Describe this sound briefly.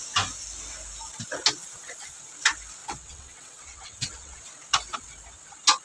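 Metal tongs and a knife tapping against a coated wok while peeling skins off softened tomatoes: about a dozen light, irregular clicks over near silence.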